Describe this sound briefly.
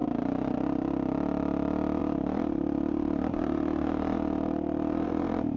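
Honda XR400 dirt bike's air-cooled single-cylinder four-stroke engine, heard close up from the bike, running at a steady low throttle with its pitch wavering slightly as it picks along a rocky trail. Occasional knocks and clatter come from stones under the wheels.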